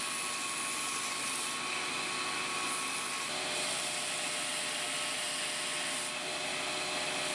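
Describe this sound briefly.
Belt grinder running with a wooden knife handle pressed against the sanding belt.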